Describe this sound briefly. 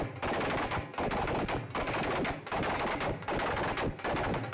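Dhol drum beaten hard and fast close to the microphone, a dense run of strokes that overloads the recording into a distorted rattle.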